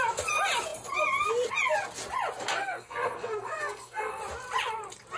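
Four-day-old puppy whimpering in a steady run of short, high squeaks, two or three a second.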